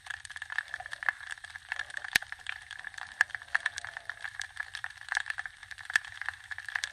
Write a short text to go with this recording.
Wonderful aquatic sounds in this bay. You can hear the creaking of the ferry gently moving by the wharf, and occasionally thunder of the trains on the tracks which is just behind the bay. There is a hissing sound, more so in the right hydrophone, which is not coming from the mics (I had them at equal gain and also the hydrophone hiss doesn't sound like this), I'm not sure what it is.